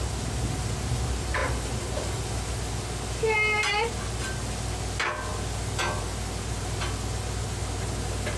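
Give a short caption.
Beef patties and sliced onions sizzling steadily on a Blackstone flat-top griddle, with a metal spatula scraping and tapping the steel cooktop in sharp, irregular clicks.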